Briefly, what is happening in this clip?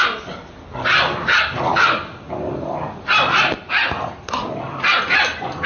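Rajapalayam puppy barking in a quick series of short, high-pitched barks, about fourteen in all, coming in groups of two or three.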